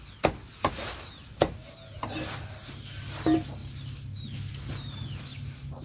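A large knife chopping through a pile of cattle fodder grass: three sharp chops in the first two seconds and another about three and a half seconds in. Short, high, falling bird chirps sound in between.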